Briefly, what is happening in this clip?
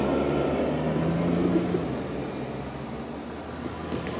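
Small cars and kei vans driving past close by one after another, engine and tyre noise swelling and fading as each goes by.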